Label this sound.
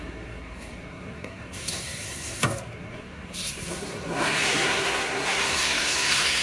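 urinal flush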